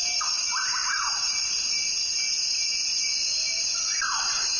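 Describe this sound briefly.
Savanna ambience: a steady, high chorus of insects.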